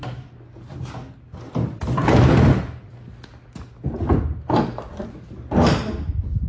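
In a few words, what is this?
snowmobile hood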